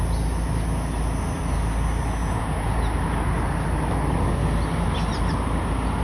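A steady low outdoor rumble with a few faint, short bird chirps, a small cluster of them about four and a half seconds in.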